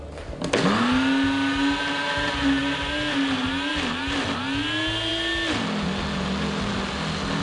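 Kitchen blender running on a load of blueberries for a shake. The motor starts abruptly about half a second in, its pitch wavering as the blades chop, then drops to a lower, steady pitch about five and a half seconds in before cutting off near the end.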